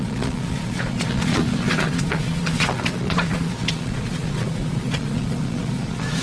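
Steady low electrical hum from the lab's test equipment, with a run of light, sharp clicks and taps between about one and four seconds in.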